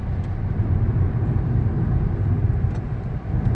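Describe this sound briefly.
Road and engine noise inside a moving car's cabin: a steady low drone with no sudden events.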